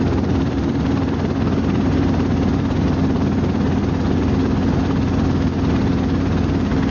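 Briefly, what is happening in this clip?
Helicopter engine and rotor drone heard from on board, a steady low hum with no break.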